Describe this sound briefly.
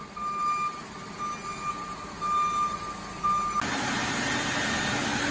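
Self-propelled crop sprayer backing up.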